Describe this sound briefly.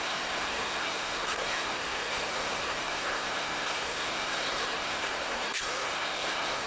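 River water rushing over rocks, a steady hiss.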